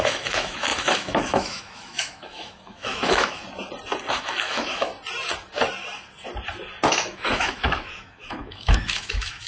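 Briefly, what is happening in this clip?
Hands opening a sealed cardboard box of trading cards and handling the foil packs inside.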